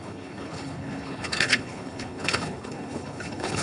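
A few sharp metallic clinks of hand tools and metal engine parts being handled, the loudest a pair about one and a half seconds in, over a low steady background hum.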